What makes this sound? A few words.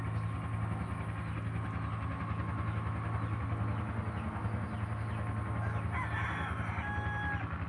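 rooster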